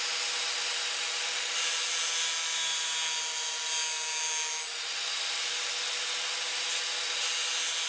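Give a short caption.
Angle grinder with a homemade disc rebuilt from two cracked discs.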